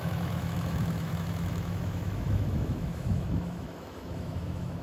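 Vintage Ford farm tractor engine running steadily as the tractor drives off down a dirt lane, dipping a little about four seconds in as it pulls away.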